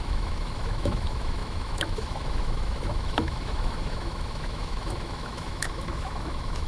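Wind rumbling on the microphone and small waves lapping at a kayak hull on choppy open water, with a few faint clicks scattered through.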